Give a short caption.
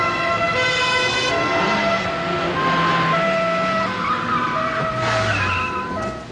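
Alfa Romeo Carabinieri escort cars running at speed with two-tone sirens switching between pitches and engines revving.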